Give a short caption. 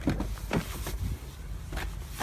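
Pickup truck door being opened.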